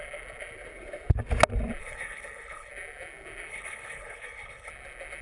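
Muffled underwater sound picked up by a camera in a waterproof housing: a steady hiss of moving water, with a few sharp knocks about a second in.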